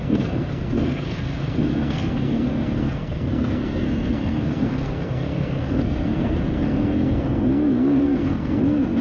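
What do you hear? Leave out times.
Enduro motorcycle engine running hard close to the microphone, its pitch rising and falling constantly with the throttle.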